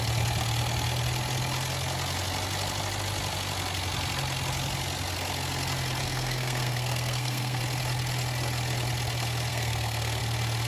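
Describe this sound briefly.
Škoda Felicia 1.3 MPI four-cylinder petrol engine idling steadily with a freshly replaced head gasket.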